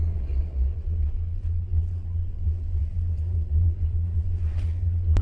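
Loud, unsteady low rumble inside a moving gondola cabin riding the cable, with one sharp click near the end.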